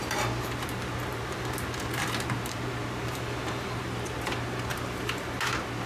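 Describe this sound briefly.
Handheld screwdriver working screws out of a cassette deck's metal bottom plate: a few small, scattered metallic clicks and ticks, over a steady low hum.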